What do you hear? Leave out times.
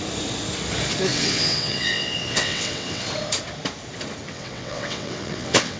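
Passenger train coaches rolling slowly along the rails with a steady rumble.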